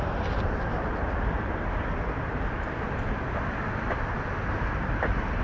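Steady street noise with a low traffic rumble.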